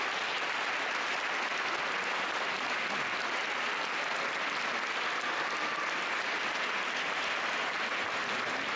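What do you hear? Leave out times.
Concert audience applauding steadily.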